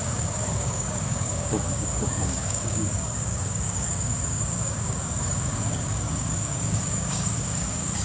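Steady high-pitched insect chorus, one unbroken thin tone, over a low background rumble, with a few faint ticks in the second half.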